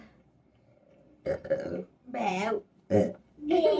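Burping after eating a lot of mango: a few short pitched, wavering sounds about half a second apart, with laughing near the end.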